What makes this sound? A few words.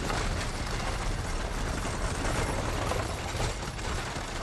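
stagecoach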